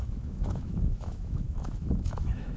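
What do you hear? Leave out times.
A hiker's footsteps on a dry dirt and leaf-littered mountain trail, a steady walking rhythm of crunching steps.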